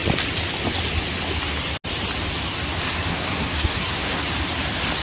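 Steady outdoor background hiss with no distinct event, briefly dropping out for an instant about one and a half seconds in.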